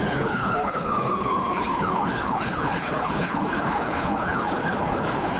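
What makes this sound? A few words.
siren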